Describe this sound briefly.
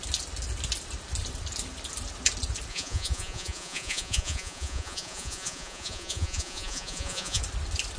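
Rain falling on a car's roof: many separate raindrop hits tapping on the wet metal over a steady rain hiss, with a low rumble underneath.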